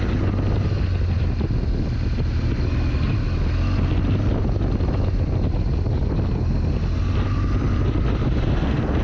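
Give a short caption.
BMW R1200 GS motorcycle's boxer-twin engine running steadily as the bike rides up a loose dirt track.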